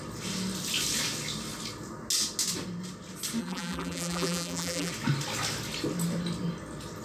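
Clothes being washed by hand in a plastic tub of water: irregular splashing and sloshing as a wet garment is lifted, squeezed and dunked, with the sharpest splash about two seconds in.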